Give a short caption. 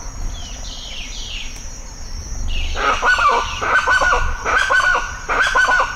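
Birds calling in three spells of rapid repeated calls.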